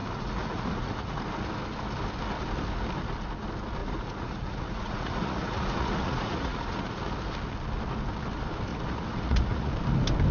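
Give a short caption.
Thunderstorm rain beating steadily on a car's windshield and roof, heard from inside the car.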